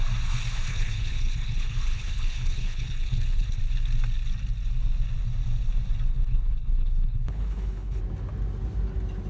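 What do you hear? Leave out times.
1996 Suzuki Carry mini truck's small three-cylinder engine and tyres rumbling steadily as it drives through mud and slush.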